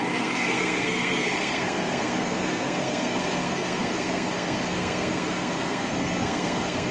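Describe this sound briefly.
JCB 3DX backhoe loader's diesel engine running steadily while the backhoe arm works.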